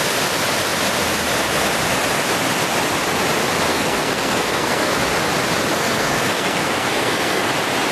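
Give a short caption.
Waterfall in heavy flow: a loud, steady rush of falling water crashing into its pool.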